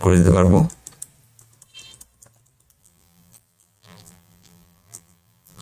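A man says one word at the start, then a few faint, scattered keystrokes on a computer keyboard as a short word is typed.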